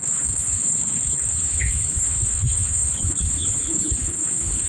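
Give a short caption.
Steady, high-pitched drone of forest insects, one unbroken shrill band.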